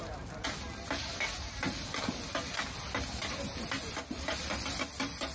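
Metal spatulas striking and scraping a large wok while stir-frying Malaysian fried radish cake (chai tow kway) with egg, a quick run of sharp clangs about three or four a second. Under them runs the steady sizzle of the radish cake and egg frying.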